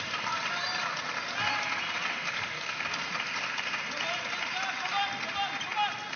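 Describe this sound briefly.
A table tennis rally.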